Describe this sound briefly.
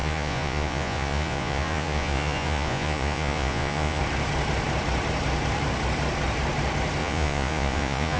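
Diesel passenger train idling at a standstill: a steady low engine hum that does not change.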